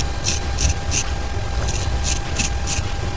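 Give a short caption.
Straight razor scraping hair off a wet scalp in a head shave.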